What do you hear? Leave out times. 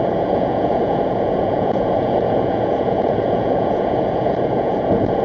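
Steady road and tyre noise inside a car cruising at highway speed, a low, even rushing sound.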